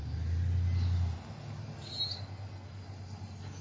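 Motor vehicle engine running with a deep hum that swells loud for about a second near the start, then eases back to a steady idle.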